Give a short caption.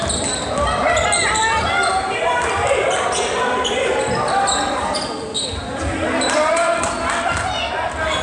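Basketball bouncing on a gym floor during play, amid a crowd's overlapping voices and shouts in a large, echoing gymnasium.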